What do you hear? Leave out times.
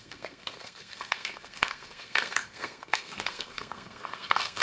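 Small padded paper mailer being torn open and crinkled by hand, with its bubble-wrap lining handled: irregular paper crackling broken by several sharp louder rips.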